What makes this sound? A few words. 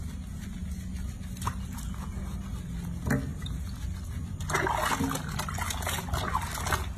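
water splashing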